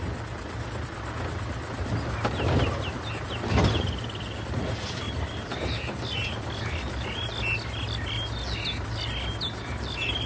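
African bush ambience: a steady high drone of insects, with many short bird chirps starting about four seconds in, over a low rumble. Two brief louder noises come about two and three and a half seconds in.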